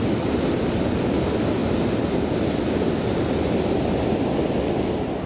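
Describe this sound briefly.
Rushing whitewater creek.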